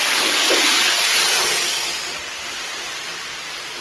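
Lionel Polar Express high-speed O gauge train running fast, a steady rush of wheels and motors on the track, loud as the cars go by close and fading after about two seconds as the train moves off around the layout.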